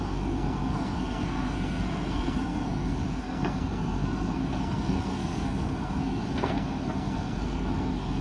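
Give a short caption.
JCB backhoe loader's diesel engine running steadily under hydraulic load as the backhoe digs soil and swings it into a tipper truck, with a few short metallic clanks from the bucket and arm.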